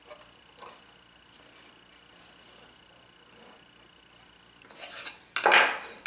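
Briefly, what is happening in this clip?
Hard clacks, clinks and scraping of a metal spacer and a Domino joiner being set against a wooden board, with no motor running.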